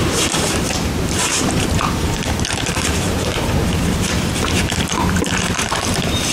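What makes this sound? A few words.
rolling paper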